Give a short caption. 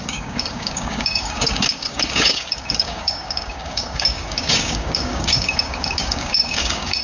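Harness chains and a wheeled logging arch clinking and rattling as a draught horse drags a log through leaf litter: a run of short metallic clinks and knocks.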